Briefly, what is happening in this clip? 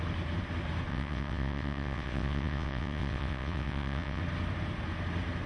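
Inboard motorboat engine running steadily at speed, with water wash from a planing hull and wind noise on the microphone.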